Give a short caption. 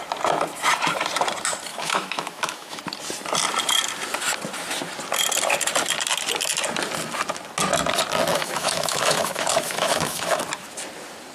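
Small metallic clicks, scrapes and rattles in irregular clusters as a light switch on its metal mounting strap is handled and pushed into an electrical wall box.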